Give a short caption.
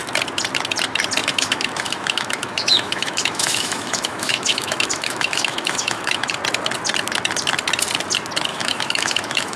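Small birds feeding at a metal tray: a continuous run of rapid pecking and seed-cracking clicks, mixed with house sparrow chirps.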